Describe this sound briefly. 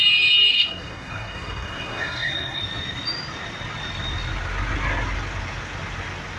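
Road traffic in a jam, with engines running and a high, thin, steady squeal.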